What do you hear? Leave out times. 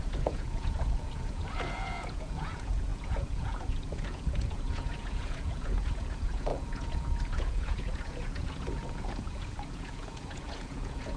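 Steady low rumble aboard a small fishing boat trolling on a lake, wind and water noise with a faint on-and-off hum.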